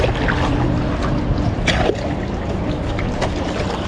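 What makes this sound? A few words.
boat motor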